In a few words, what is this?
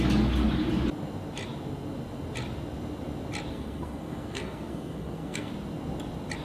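clock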